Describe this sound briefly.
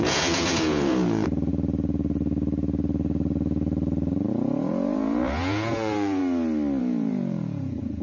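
Motorcycle engines running through aftermarket SC Project exhaust mufflers, idling and revved up and back down again and again.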